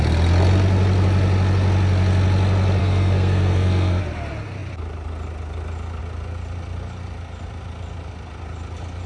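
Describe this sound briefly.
Tractor diesel engines running, mostly idling steadily, in several clips joined by abrupt cuts. Part way through.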